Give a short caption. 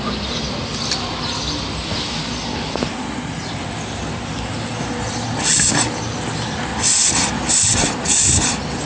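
A vintage Ledraplastic hollow rubber toy figure being handled and squeezed by hand. Light ticks and taps come first.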